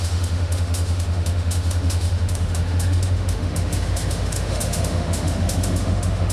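EMD GP40-2 diesel-electric locomotive, its 16-cylinder two-stroke EMD 645 engine running with a steady, rapid low pulse as the locomotive rolls slowly along the track. Scattered sharp clicks sound throughout.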